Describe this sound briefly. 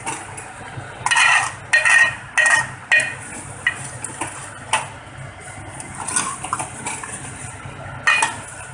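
Long-handled metal spoon stirring thick mutton curry in a metal pot, scraping and clinking against the pot's sides at irregular intervals.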